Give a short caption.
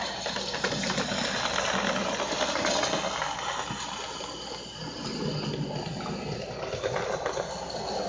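Model switcher locomotive running on track: the hiss and rattle of its small electric motor and wheels on the rails, growing louder and fainter as it goes round the loop.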